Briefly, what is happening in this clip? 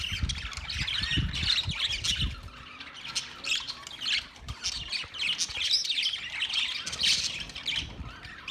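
A large flock of budgerigars chattering continuously, many birds warbling, chirping and squawking at once.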